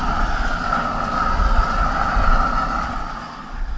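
Hand-held propane torch flame running steadily with a rumbling roar and hiss as it chars the skins of Hatch chiles on a grill; it drops off near the end.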